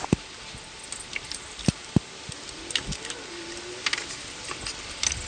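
Sharp plastic clicks and light rattling as electrical connectors are pushed onto the fuel injectors and the fuel rail is handled: a few separate snaps, the strongest about half a second and two seconds in.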